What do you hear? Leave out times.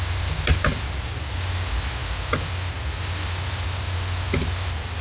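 Scattered computer keyboard keystrokes.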